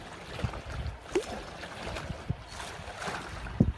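Canoe being paddled on a river: water swishing and splashing around the paddles and the aluminum Grumman canoe's hull, with a few sharp knocks, the loudest near the end.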